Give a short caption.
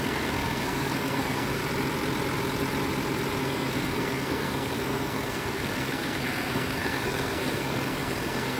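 Scania P360 tractor unit's diesel engine idling steadily with the cab tilted forward and the engine bay open.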